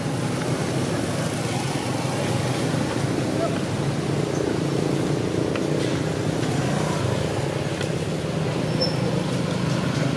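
Steady low background noise with no distinct events.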